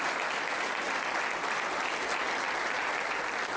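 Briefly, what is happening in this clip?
A large audience applauding steadily.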